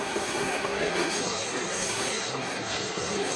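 Freight train cars rolling past, a steady rumble of steel wheels on rail with some high-pitched wheel squeal about halfway through.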